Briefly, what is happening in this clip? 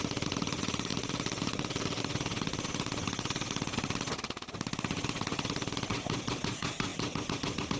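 Gas torch flame heating a crucible of copper, sputtering with loud rapid popping, which the owner puts down to a torch tip that needs cleaning.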